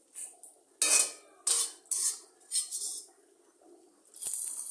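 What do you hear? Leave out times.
A metal spatula scraping and knocking against a metal wok (kadai) in several short, sharp strokes, scooping out the last of the fried garlic and dried-chilli tempering.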